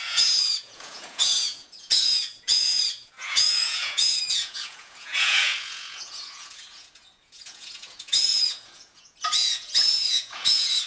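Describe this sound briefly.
Channel-billed toucan bathing in a shallow water bowl.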